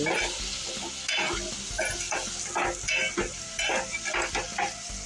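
Steel ladle stirring and scraping pieces of drumstick pod through sizzling masala in a metal pot, with irregular clinks and scrapes against the pot over the frying hiss.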